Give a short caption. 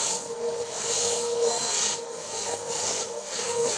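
Compass Warp 360 RC helicopter flying at a distance: a steady rotor and motor whine.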